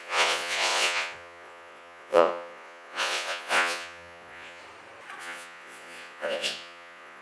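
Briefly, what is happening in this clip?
Scattered knocks, clatters and rustles of smoothie ingredients going into a plastic blender cup: yogurt spooned in, and frozen dragon fruit chunks tipped from their bag.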